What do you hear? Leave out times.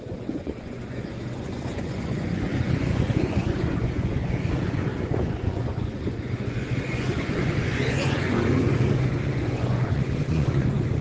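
Outdoor vehicle rumble.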